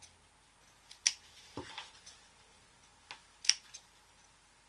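Scissors snipping small notches into the edge of a stiff, man-made canvas fabric: a handful of short, sharp cuts spaced a second or two apart.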